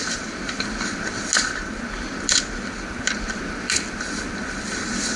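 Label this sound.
twigs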